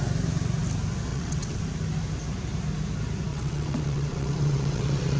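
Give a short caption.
Motor-vehicle traffic: a steady engine drone.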